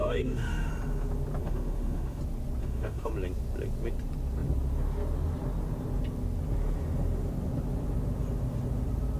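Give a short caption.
Inside the cab of a Mercedes-Benz Actros SLT truck.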